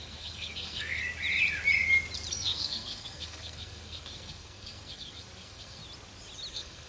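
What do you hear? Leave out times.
Young chicks peeping.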